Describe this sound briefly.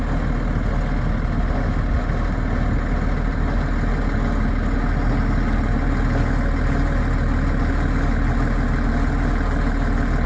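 A 1992 Ford F700 bucket truck's engine running at idle while its Altec hydraulic aerial boom is being operated. The steady drone steps up and down in loudness several times, with a few short sharp knocks.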